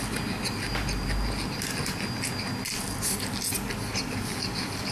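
A person eating: chewing and mouth sounds, with a few short, sharp clicks scattered through.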